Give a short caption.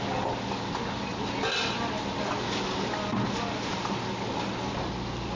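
A metal spreader clinking and scraping against a plastic sauce tub and bread rolls as sauce is scooped and spread, a few sharp clacks over steady background noise.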